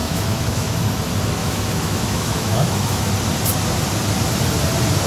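Steady, even rushing noise of a large supermarket's ventilation and room ambience, with faint distant voices.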